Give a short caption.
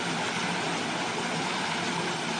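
Steady rushing of a small waterfall pouring into a rock pool, an even unbroken hiss.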